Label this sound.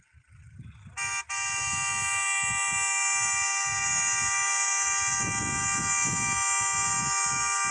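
car horn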